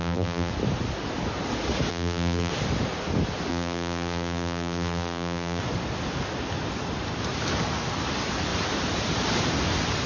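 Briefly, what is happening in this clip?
Ocean surf breaking and washing over rocks.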